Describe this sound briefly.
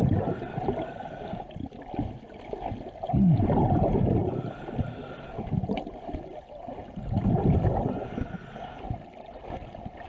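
A diver breathing through a regulator underwater.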